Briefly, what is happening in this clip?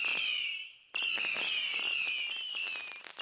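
Several ground-level fireworks whistle batteries firing their shots in quick succession.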